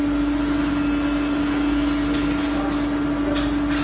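Machinery of an MgO board production line running, a loud steady hum over a machine-noise haze. A few short knocks or clanks come in the second half.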